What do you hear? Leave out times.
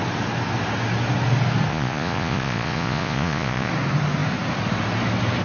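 Road traffic at an intersection: a steady wash of car engine and tyre noise.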